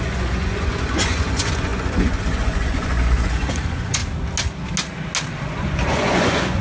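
Outdoor background noise: a steady low rumble, with three sharp clicks in quick succession about four and a half seconds in and a brief rustle near the end.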